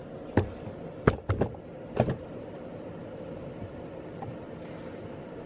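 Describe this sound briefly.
Sharp FU-T51CX air purifier running, its fan giving a steady whir with a faint hum.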